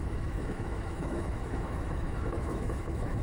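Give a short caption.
Electric train running along the line, heard from the front cab: a steady rumble of wheels on rail.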